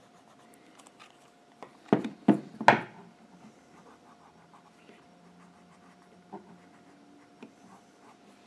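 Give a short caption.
White marking pencil scratched across leather.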